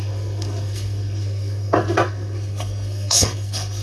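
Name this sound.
mixing bowl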